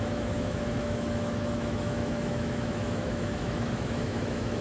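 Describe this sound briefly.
Automatic car wash tunnel equipment running steadily: a constant mechanical hum with two steady tones under an even rush of noise.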